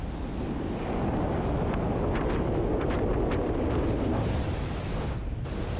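Wind rushing over a helmet camera's microphone during flight under an open parachute canopy: a loud, steady rush that surges in brief gusts.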